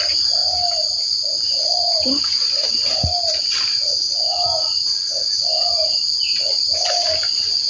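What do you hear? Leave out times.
Insects in the undergrowth keep up a steady, high-pitched drone.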